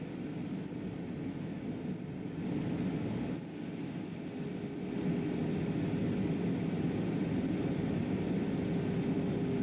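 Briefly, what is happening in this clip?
Airbus A320-232 cabin noise on approach, heard inside the cabin: the steady rush of airflow and hum of its IAE V2500 turbofan engines.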